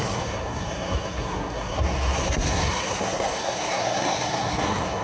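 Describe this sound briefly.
Steady low vehicle rumble of railway station ambience.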